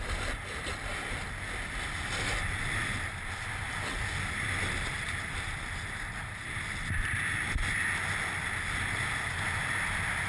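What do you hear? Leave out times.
Snowboard sliding and carving over hard-packed snow: a steady rushing scrape that swells and eases through the turns, with wind on the microphone.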